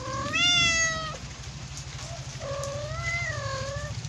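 Kitten meowing twice: a loud call in the first second that rises and then falls, then a short chirp and a longer, wavering meow about halfway through.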